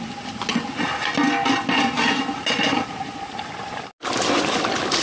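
A metal lid clanking and scraping against a soot-blackened metal cooking pot, with irregular clinks that ring briefly. After a sudden break, a steady hiss from the steaming pot.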